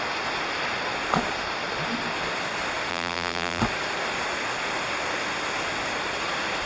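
Waterfall rushing steadily in a gorge, with two brief knocks, one about a second in and one about halfway through.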